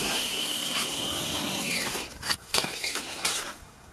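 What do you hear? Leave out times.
Radio-controlled truck's electric motor and geartrain whining in repeated bursts of throttle, the high pitch rising and falling as it speeds up and slows down, with short pauses between bursts.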